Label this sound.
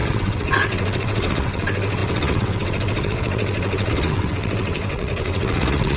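tractor engine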